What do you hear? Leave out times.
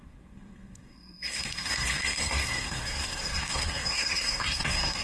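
RC bulldozer model's electric drive running its 3D-printed plastic track chain.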